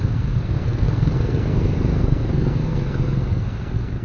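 Many small motorcycles running and moving off together in a steady low rumble of engines. A brief sharp tick near the end.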